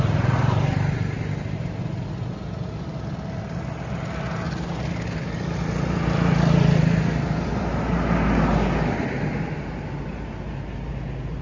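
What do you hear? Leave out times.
Road traffic.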